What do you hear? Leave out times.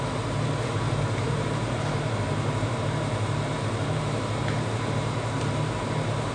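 Steady mechanical hum of a refrigeration machine's compressor and fan.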